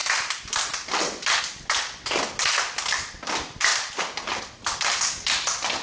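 A group of children clapping together in a step-dance routine, about three claps a second in an uneven, syncopated rhythm.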